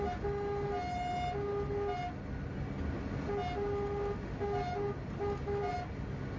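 Locomotive horns sounding a quick series of short two-note blasts over the steady rumble of trains running at speed.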